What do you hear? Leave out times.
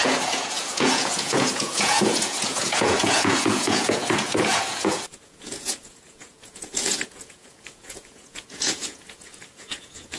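Rapid, irregular clicking and clattering as a small tortoise's claws and shell knock against a plastic toy pickup truck on a hardwood floor.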